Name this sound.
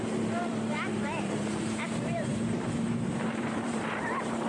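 jet ski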